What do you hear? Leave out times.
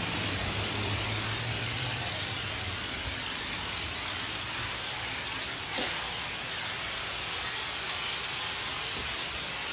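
High-pressure spray wand at a coin-operated self-service car wash, spraying steadily with a hiss.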